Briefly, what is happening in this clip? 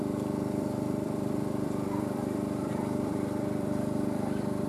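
A small engine running steadily, a constant drone that holds one pitch throughout.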